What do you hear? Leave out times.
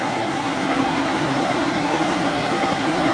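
Diesel engine of a large four-track tractor running under load while it pulls an ejector scraper through soil.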